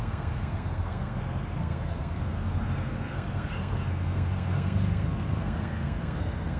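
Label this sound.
traffic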